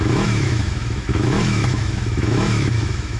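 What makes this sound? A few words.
motorcycle exhaust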